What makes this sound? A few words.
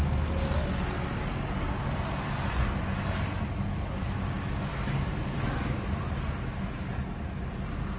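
car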